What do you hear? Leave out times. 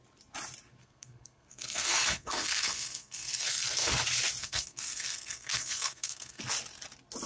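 Clear plastic poly bag crinkling in repeated bursts with short pauses between them as it is opened and a folded cotton T-shirt is pulled out of it.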